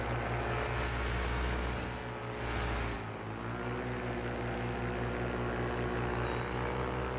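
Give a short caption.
Paramotor engine and propeller running under power.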